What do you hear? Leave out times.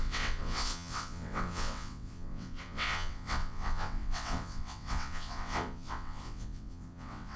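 Hands unwrapping and opening a sealed trading card box: crinkling plastic wrap and quick clicks and taps of cardboard.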